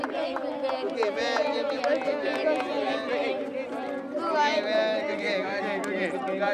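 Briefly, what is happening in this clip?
Children shouting across the field.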